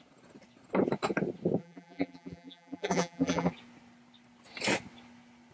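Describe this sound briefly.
Metal parts of a 1930s Cutawl rotary jigsaw, its cast frame and steel base plate, handled and shifted on a workbench.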